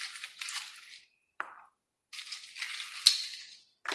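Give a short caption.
Ice cubes clinking and clattering in short bursts as they are taken from a bowl and dropped into a plastic blender jar of milkshake mix.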